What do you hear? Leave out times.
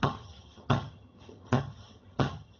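A basketball dribbled on a concrete garage floor.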